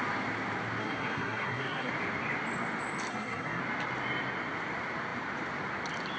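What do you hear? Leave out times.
Steady outdoor hum of distant city traffic.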